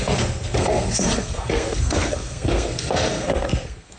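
Footsteps going down a flight of indoor stairs, about two steps a second.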